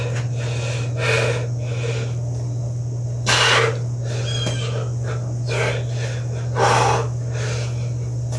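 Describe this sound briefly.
A man breathing hard through a set of Bulgarian split squats.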